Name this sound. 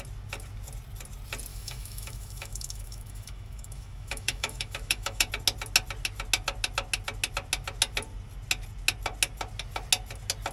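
fuel priming pump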